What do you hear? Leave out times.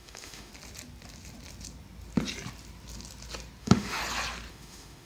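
A steel spoon stirring a thick, crumbly, half-cooked kalakand mixture in an enamel bowl: a wet, grainy scraping and squishing, broken by several sharp clinks of the spoon against the bowl. The mixture has turned granular after its microwave rounds.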